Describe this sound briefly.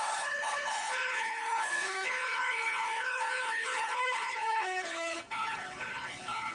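Tour bus telolet horns, multi-tone horns playing a continuous tune of stepped, held notes.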